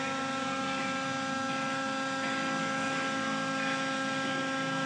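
Steady, even machine hum with a pitched whine, from the hydraulic unit driving a blowout preventer's shear rams closed on a drill pipe.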